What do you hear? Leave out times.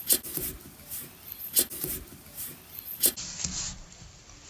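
Felt-tip marker writing on sticky tape stuck over paper: faint scratchy strokes with a few sharp clicks.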